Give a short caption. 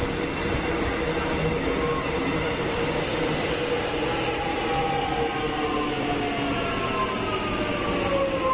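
Metro X'Trapolis electric multiple unit moving slowly past on the platform track, its traction motors and wheels running steadily.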